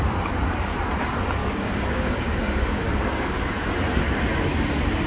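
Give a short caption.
Steady low rumble of passing traffic.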